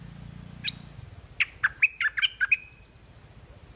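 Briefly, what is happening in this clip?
Bulbul (merbah) decoy calls: four bursts of short, quick chirping notes separated by long pauses. The first two bursts are runs of several notes and the last two are brief.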